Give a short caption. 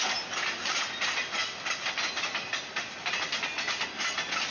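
Freight train boxcars rolling past, their steel wheels clicking and rattling on the rails in a steady, dense clatter.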